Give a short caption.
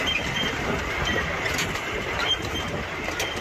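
Miniature ride-on train rolling along its track, heard from on board: steady running noise with scattered clicks from the wheels and rails.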